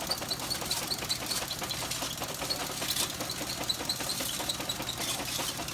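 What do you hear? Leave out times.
Belt-driven jaw crusher (Steinbrecher) running and crushing broken brick and stone, with loud sharp cracks several times as pieces break between the jaws. Underneath is the steady running of the engine that drives it.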